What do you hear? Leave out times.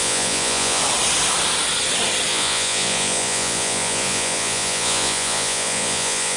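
Pressure washer spraying a jet of water onto the fins of a split-type air conditioner's outdoor condenser coil, washing off caked dirt: a loud, steady hiss of spray.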